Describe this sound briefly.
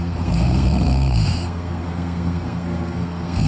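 A person in deep sleep, lying on their back with mouth open, snoring loudly.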